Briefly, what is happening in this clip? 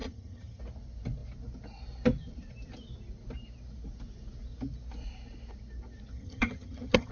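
Scattered light clicks and knocks of hands handling parts.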